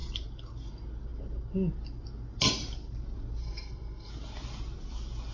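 A metal fork set down on a dinner plate with one sharp clink about two and a half seconds in, followed by soft rustling of a paper napkin wiping the mouth.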